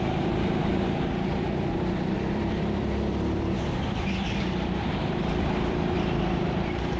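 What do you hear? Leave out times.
Racing kart engine running hard, its pitch rising and falling again and again as the throttle is opened and lifted.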